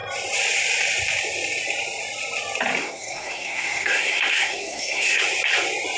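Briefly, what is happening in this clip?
Fried noodles sizzling in a hot wok while a metal spatula stirs and tosses them.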